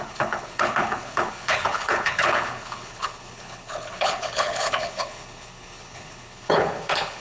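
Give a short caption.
Hands and tools working at the compressor motor's wiring box: irregular small metal clicks, taps and rattles.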